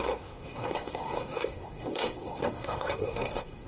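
Light rustling of a bag followed by a few short clicks and taps as pens and highlighters are taken out and set down on a desk; the loudest taps come a little after halfway and near the end.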